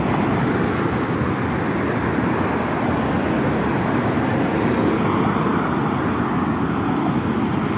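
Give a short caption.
Steady road traffic: cars driving over the bridge and along the road below, an even wash of tyre and engine noise with no single vehicle standing out.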